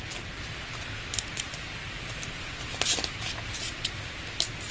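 Pages of a thick, glossy photo book being handled and turned: a few faint, short paper rustles and clicks over a steady low background hum.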